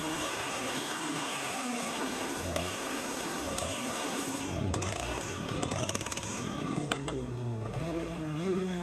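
Several go-kart engines running together, each revving up and dropping off over and over so that the overlapping pitches rise and fall.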